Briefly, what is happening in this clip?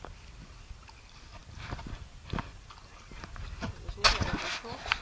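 River water sloshing and splashing around an inflatable ring at the waterline.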